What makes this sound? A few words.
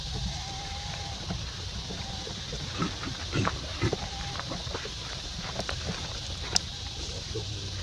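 outdoor ambience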